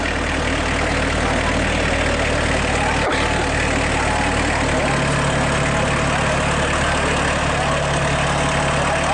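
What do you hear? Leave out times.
ISEKI 5470 tractor's diesel engine running steadily at idle.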